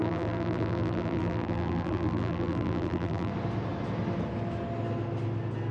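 Heavy tow truck's diesel engine running steadily at highway speed, with a low, even drone and road and tyre noise heard from inside the cab.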